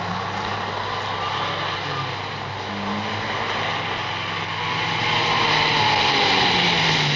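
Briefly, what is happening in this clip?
Car engine and street traffic.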